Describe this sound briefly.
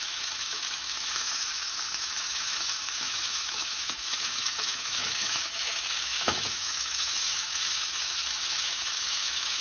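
Thinly sliced beef frying in hot vegetable oil in a non-stick pan, stirred with chopsticks.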